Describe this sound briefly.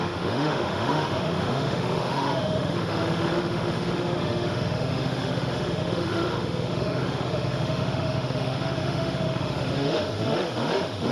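A stand-up jet ski's engine running at speed close by, its pitch wavering up and down with the throttle over the rush of water and spray.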